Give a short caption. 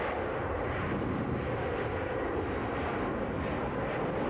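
Airbus A330's twin jet engines at takeoff power as it rolls down the runway and lifts off.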